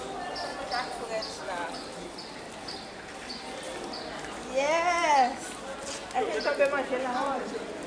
This recording is one of a series of recording mapping the changing soundscape of Saint-Denis (Recorded with the internal microphones of a Tascam DR-40).
27 May, ~11:00